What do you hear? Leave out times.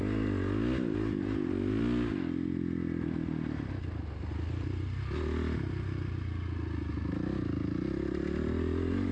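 Honda dirt bike engine being ridden along a trail, its note rising and falling over and over with the throttle.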